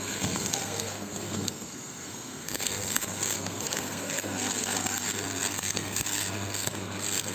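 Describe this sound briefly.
Stick (arc) welding on steel sheet: the electrode arc crackles and sizzles steadily over a low hum.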